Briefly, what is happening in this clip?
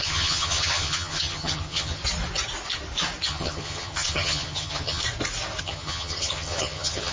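A person chewing meat with the mouth open.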